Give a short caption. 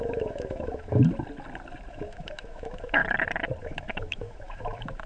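Muffled water gurgling, bubbling and sloshing heard from underwater as a snorkeler swims.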